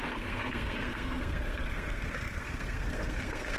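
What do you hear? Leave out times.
Vehicle engine running steadily at low speed, a low rumble, with faint scattered ticks above it.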